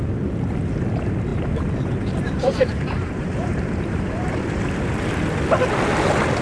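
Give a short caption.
Wind buffeting the microphone over steady sea surf.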